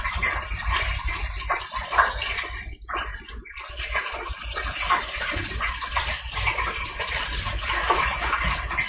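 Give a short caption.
Chicken pieces frying in a lidded electric deep fryer: the hot oil sizzles and crackles steadily.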